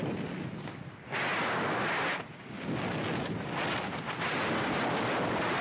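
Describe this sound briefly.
Wind rushing over a helmet-mounted camera's microphone while skiing downhill at speed. It is loud and gusty, cutting out abruptly and coming back many times.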